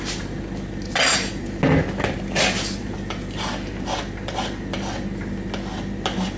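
A spoon knocking twice against a mixing bowl, then scraping muffin batter down the bowl's sides in short repeated strokes.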